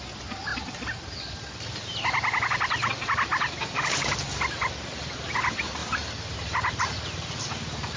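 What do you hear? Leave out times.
Yellow-vented bulbuls chirping and calling in the undergrowth around the nest.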